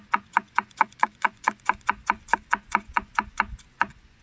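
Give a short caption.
Kitchen knife chopping garlic on a wooden cutting board.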